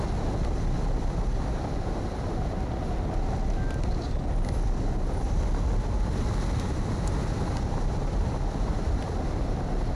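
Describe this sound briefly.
Wind rushing over the microphone of a hang glider's wing-mounted camera in flight: a loud, steady roar, heaviest in the deep end.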